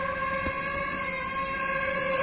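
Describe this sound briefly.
DJI FPV drone's motors and propellers whining steadily.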